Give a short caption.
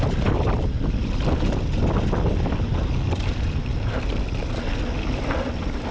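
Wind buffeting the microphone over the rumble of mountain bike tyres rolling on a loose dirt trail, with scattered rattles and clicks from the bike.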